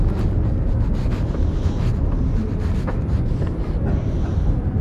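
Rubbing and scraping noises, over a steady low rumble.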